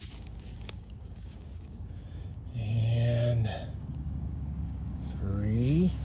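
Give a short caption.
Fingers scraping and brushing through loose soil and wood-chip mulch, uncovering buried tortoise eggs by hand.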